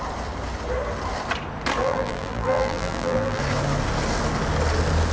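Skateboard wheels rolling over rough asphalt, getting louder as the board comes closer, with a sharp click about one and a half seconds in.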